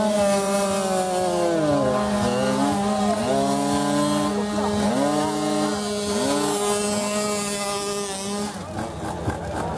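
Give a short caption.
Tuned two-stroke scooter engine held at high revs during a burnout, the rear tyre spinning in place. Its pitch wavers and dips again and again as the throttle is worked.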